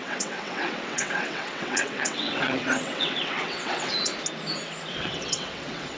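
Small songbirds chirping, many short high notes scattered irregularly over faint outdoor background hiss.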